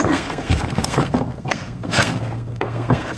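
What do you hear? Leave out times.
Hands working on a plastic car front bumper cover and its wiring harness: an irregular run of plastic clicks, knocks and scrapes, with rustling of the wires.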